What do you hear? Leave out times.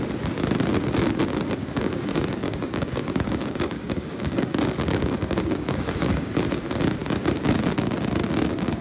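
Fireworks display going off in a dense, continuous barrage, with many bangs and crackles overlapping; it is the closing stretch of the show.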